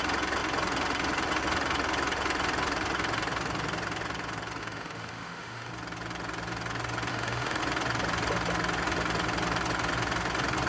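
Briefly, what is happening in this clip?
Mitsubishi Canter's 4M42T four-cylinder turbodiesel idling steadily with the cab tilted open, its loudness dipping and swelling a few times.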